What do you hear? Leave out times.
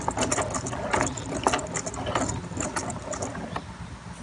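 Mechanism of a small carved-wood automaton of a banjo-playing bear and a squirrel running.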